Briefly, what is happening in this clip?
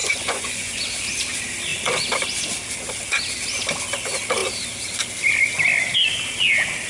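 A metal spatula scrapes and knocks against a frying pan as shredded vegetables are stir-fried.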